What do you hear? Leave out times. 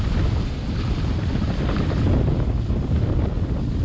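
Wind buffeting the camera microphone on a boat under way, over a steady rush of water along the hull.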